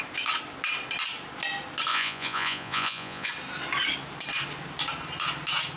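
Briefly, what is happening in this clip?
Steel spoon scraping and tapping peeled val beans out of a glass bowl into a metal pot.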